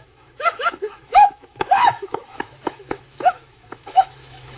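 A dog barking in a rapid, uneven series of short barks.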